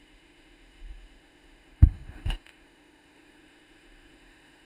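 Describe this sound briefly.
Small rocky brook running steadily over stones, a continuous rush of water. A few sharp knocks cut through it.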